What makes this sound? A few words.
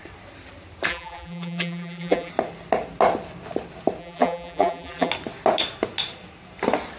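rolling pin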